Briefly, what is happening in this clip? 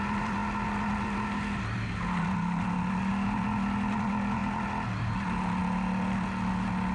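Yamaha Super Ténéré motorcycle's parallel-twin engine running on the road.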